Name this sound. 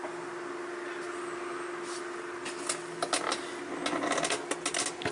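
clicks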